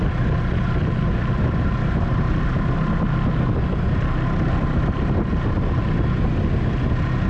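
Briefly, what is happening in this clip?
Ski-Doo Expedition SE snowmobile running at a steady cruising speed, its engine and track giving a constant hum with a steady high whine over it.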